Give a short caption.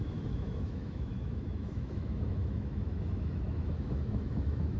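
Double-stack intermodal freight cars rolling past close by: a steady, heavy rumble of steel wheels on rail.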